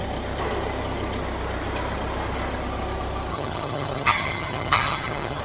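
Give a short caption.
Lonking forklift engine running steadily, with a few sharp metal knocks and clatters.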